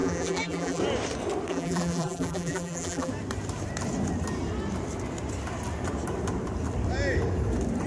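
Indistinct voices of spectators and players calling out, over a steady outdoor background noise. Short calls come just after the start and again near the end, with scattered light clicks throughout.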